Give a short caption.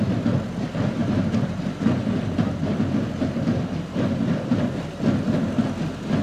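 Farm tractor engine running steadily as the tractor drives slowly past, pulling a trailer.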